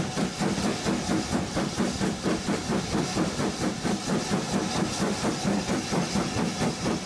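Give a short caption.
BR Standard Class 5 4-6-0 steam locomotive No. 73082 Camelot working hard under way, heard close up from beside its boiler: a steady, quick beat of exhaust chuffs over the rumble of the wheels and motion.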